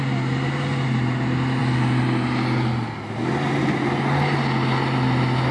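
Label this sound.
truck engine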